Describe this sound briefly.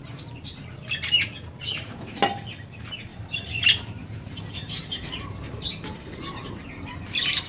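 Caged birds: scattered short high chirps and wing flutters throughout.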